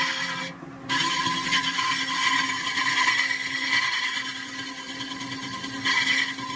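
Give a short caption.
A large aluminium pot turning on a motor-driven spindle while a steel rod is held against its rim: a steady metallic ringing whine with scraping.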